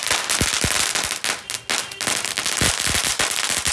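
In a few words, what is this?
firework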